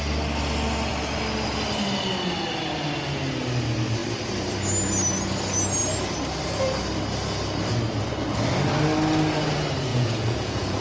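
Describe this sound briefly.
Garbage truck's engine running as the truck drives along the street.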